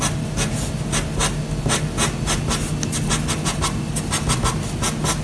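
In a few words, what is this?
pencil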